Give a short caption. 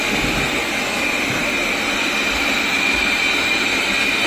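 Ultenic T10 robot vacuum cleaning: a steady whir from its suction fan with a constant high-pitched whine.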